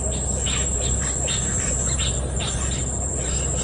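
Crickets in the rice fields trilling in a steady high-pitched drone, with short raspy chirps repeating two or three times a second that fade out about two and a half seconds in, over a low steady rumble.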